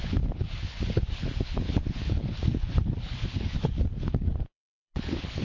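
Wind buffeting the microphone, a loud gusty rumble with rustling, while a fish is being played on rod and reel. The sound cuts out completely for about half a second near the end.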